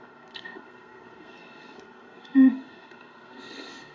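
A woman chewing food with her mouth closed, then humming briefly about two and a half seconds in and again near the end, the second hum louder and falling in pitch.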